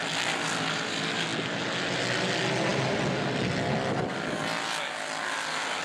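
A pack of racing motorcycles passing at speed, many high-revving engines overlapping into one dense, steady din.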